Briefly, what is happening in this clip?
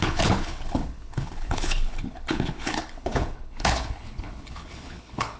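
Plastic shrink-wrap crinkling and tearing and cardboard boxes being opened and handled, in irregular rustling bursts with small clicks: 2020 Topps Finest baseball boxes being unwrapped.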